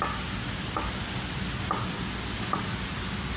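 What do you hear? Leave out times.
Chef's knife slicing across a bundle of carrot julienne strips to cut brunoise, the blade knocking on a plastic cutting board.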